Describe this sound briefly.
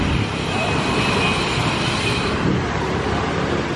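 Busy street traffic: motorbike and car engines running past.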